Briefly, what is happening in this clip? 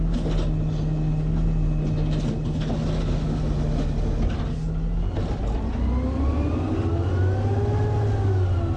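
Diesel engine of an automated side-loader garbage truck running steadily, with scattered knocks and clanks.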